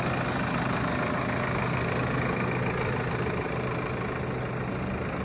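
Bus engine idling with a steady low hum that fades slightly over the few seconds.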